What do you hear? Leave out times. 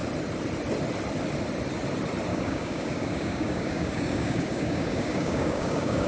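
Ocean surf breaking on a sandy beach.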